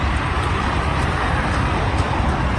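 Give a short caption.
Diesel engine of a livestock transport truck idling, a steady low running noise.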